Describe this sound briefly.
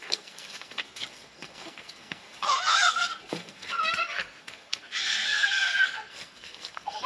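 A toddler's high-pitched squeals and shouts in four short bursts, with faint footsteps on a leaf-strewn dirt path before them.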